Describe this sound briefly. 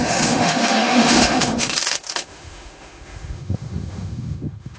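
Burning matchstick chain fizzing and crackling, with sharp pops as match heads flare.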